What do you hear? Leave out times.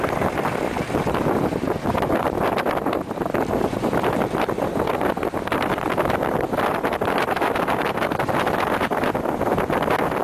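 Steady road and engine noise inside a moving taxi.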